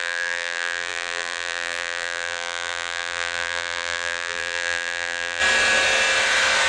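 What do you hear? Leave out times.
Electric hair clippers running with a steady buzzing whine as a head is shaved.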